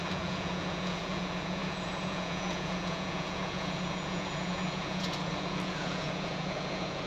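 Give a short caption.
Scania N94UD double-decker bus's diesel engine idling steadily, heard from the upper deck.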